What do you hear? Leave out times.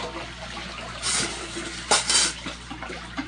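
Stainless steel bowls being washed by hand in a large steel basin of water: water sloshing.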